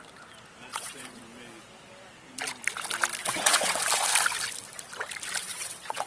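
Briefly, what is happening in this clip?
A hooked trout splashes and thrashes at the water's surface close to the bank.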